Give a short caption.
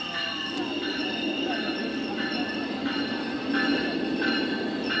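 GO Transit bilevel commuter train pulling into the station, cab car leading: a steady high-pitched wheel squeal over a low rumble, with a regular clickety-clack of wheels over rail joints that grows louder and quicker as the train comes alongside.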